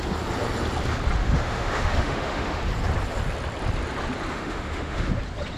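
Wind buffeting the microphone in irregular low gusts, over the steady wash of sea waves.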